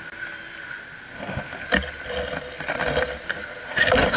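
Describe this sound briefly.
Handling noise: rustling, rubbing and light knocks of hands, clothing and a fishing rod moving among dry reed stalks.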